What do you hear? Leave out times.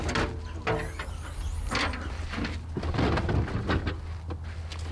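Ute canopy door, latches and stowed gear being handled: a run of irregular metallic clicks and knocks as the canopy is opened and things inside are moved.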